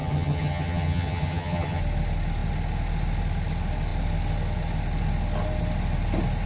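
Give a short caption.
Diesel engine of a SANY SY215C hydraulic excavator running at a steady note.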